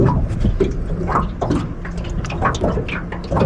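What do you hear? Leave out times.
Water lapping and slapping against a small aluminium boat's hull in irregular small splashes.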